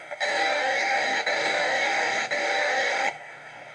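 Steady static hiss from a played-back audio recording, lasting about three seconds and cutting off suddenly, with two faint clicks in it.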